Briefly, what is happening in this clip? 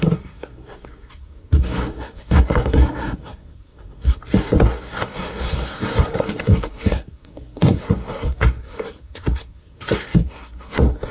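Paperback manga volumes being lifted out of a cardboard shipping box: irregular soft knocks, scrapes and rustles as the books slide against each other and the cardboard.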